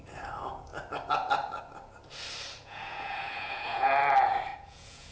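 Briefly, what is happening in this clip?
A man laughing in gasping bursts with sharp breaths in between.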